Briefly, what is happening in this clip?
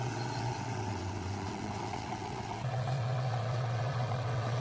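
Heavy diesel engine of earthmoving machinery running steadily.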